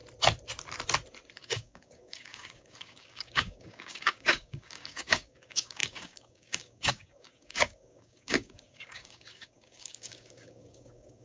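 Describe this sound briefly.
Glossy slime being kneaded and stretched by hand, giving irregular sticky pops and crackles.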